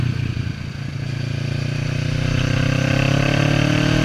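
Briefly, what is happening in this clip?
Motorcycle engine running under way with wind rushing past.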